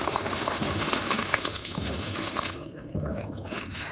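Chicken vegetable soup bubbling at a simmer in a pan while a spoon stirs it, liquid sloshing and crackling; the stirring works in cornflour to thicken the soup. It grows quieter about three seconds in.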